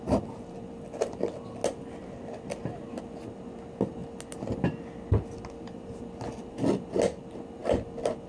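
A serrated knife blade clicking and scraping against a large pearl oyster shell as it is worked into the shell's edge to pry it open. The clicks are irregular and come more often in the last few seconds.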